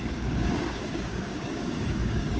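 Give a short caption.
A train running past on the line, swelling up as it nears.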